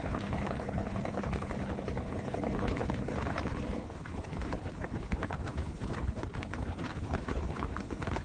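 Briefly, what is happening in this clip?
Semi truck's Cat C15 diesel running through straight pipes as it drives along, heard through heavy wind noise on the microphone.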